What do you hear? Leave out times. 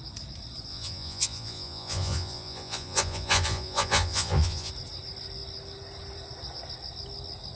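Crickets chirping steadily throughout, high and pulsing.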